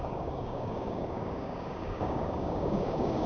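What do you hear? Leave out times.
Sea surf washing over a shallow coral reef flat, the rush swelling and easing with each wave, with wind buffeting the microphone.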